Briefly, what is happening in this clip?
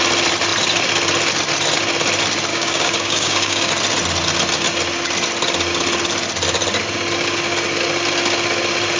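Electric hand mixer with twin wire beaters whipping cold whipping cream in a bowl, its motor running at one steady pitch.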